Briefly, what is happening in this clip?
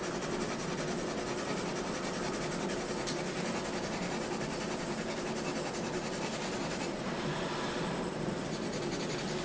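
Graphite pencil scratching across drawing paper in continuous shading strokes, with a faint steady hum underneath.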